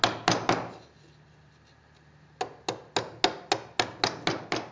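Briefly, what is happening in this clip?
A wood chisel is tapped down into soft timber, which the woodworker thinks is Fijian cedar, while paring a cross halving joint.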